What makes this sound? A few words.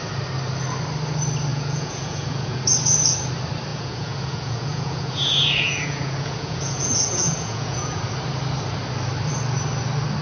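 insects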